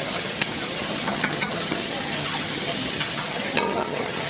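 Food frying in hot oil, a steady sizzle, with a few sharp clicks of utensils.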